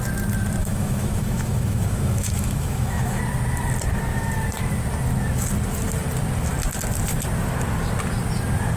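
Pomelo segments being peeled by hand: scattered light clicks and small tearing sounds as the membrane is pulled away, over a steady low hum.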